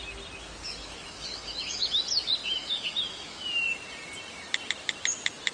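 Outdoor park ambience with birds chirping: several short rising and falling chirps about one and a half to two and a half seconds in, then a fast run of short ticking calls near the end, before the sound cuts off suddenly.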